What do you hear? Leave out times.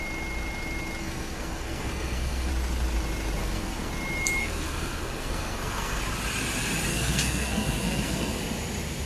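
A white van's engine running close by.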